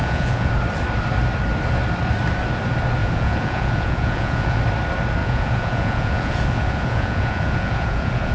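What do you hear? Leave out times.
Lennox indoor air handler running with its blower on, a steady rush of air and low rumble, with a thin steady high whine over it.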